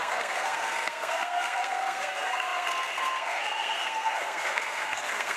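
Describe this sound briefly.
Audience applauding steadily, with scattered whoops and cheers over the first two-thirds.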